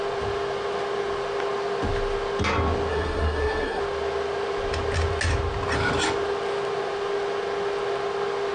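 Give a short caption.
Steady hum with a few light metallic clicks and knocks as thin aluminium plates and a TIG torch are handled on a steel bench.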